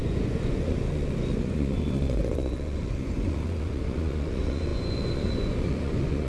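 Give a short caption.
A motorcycle riding through city traffic: its engine runs under a steady, loud low rumble of wind and road noise on the microphone.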